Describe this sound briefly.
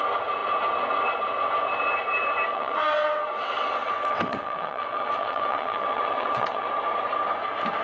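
Diesel locomotive engine sound from an HO scale model locomotive's sound decoder, droning steadily through its small speaker.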